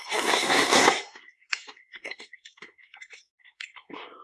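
A person slurping noodles from a bowl of miso soup, a loud wet slurp lasting about a second, followed by chewing with soft, scattered wet smacks and clicks.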